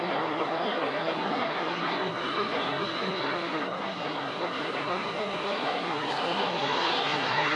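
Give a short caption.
Jet engines of a Boeing 777 twin-engine airliner running on the runway with a steady rush of jet noise.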